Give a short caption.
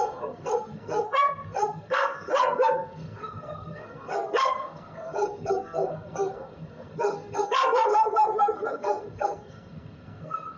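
Dogs barking repeatedly in a kennel block, sharp barks coming in irregular bursts.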